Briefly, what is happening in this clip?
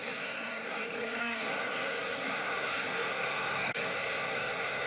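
Onboard sound of a Kayo MiniGP race motorcycle's engine revving hard.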